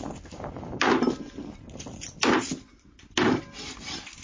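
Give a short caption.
Chopping on wood.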